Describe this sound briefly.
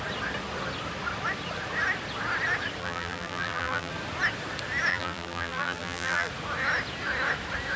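Chorus of frogs calling continuously, many short, quacking calls overlapping.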